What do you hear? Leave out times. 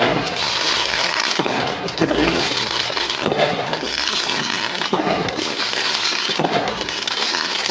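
Aerial fireworks going off continuously.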